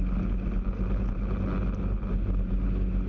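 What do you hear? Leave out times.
Briggs & Stratton LO206 kart engine, a four-stroke single, running hard under full throttle.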